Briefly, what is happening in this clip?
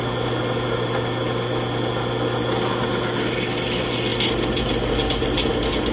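Drill press motor running with a steady hum while the bit drills into 3/16-inch steel plate.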